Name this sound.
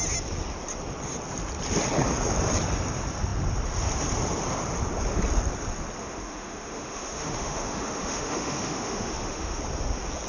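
lake waves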